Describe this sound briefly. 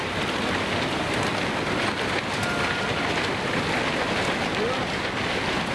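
A torrent of floodwater surging and churning, a steady rushing noise that does not let up.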